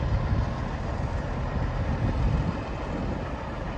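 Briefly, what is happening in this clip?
Caterpillar C15 diesel in a Kenworth W900L idling steadily.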